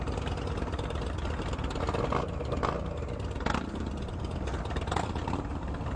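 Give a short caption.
Honda Rebel 1100 DCT's parallel-twin engine running steadily at an even pitch.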